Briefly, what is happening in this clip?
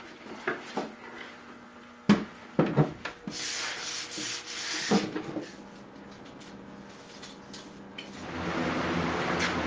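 A few sharp wooden knocks as a small wooden table is handled and set down.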